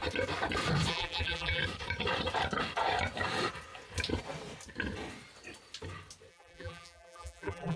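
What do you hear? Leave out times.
Pigs, a sow and her piglets, grunting in the pen, in three louder spells with quieter sounds between.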